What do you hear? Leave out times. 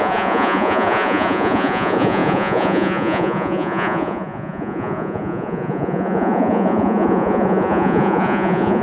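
JASDF F-15J fighter's twin turbofan engines running loud with a rough, crackling jet noise as it flies a banking display turn.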